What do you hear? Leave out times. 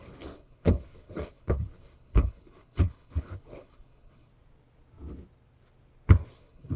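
A black bear knocking and shoving a large slatted wooden box around: a string of irregular wooden knocks and thuds with some scraping.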